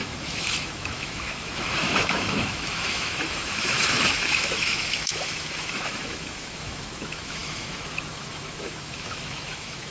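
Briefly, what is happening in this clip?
Small waves lapping faintly against the side of a small boat.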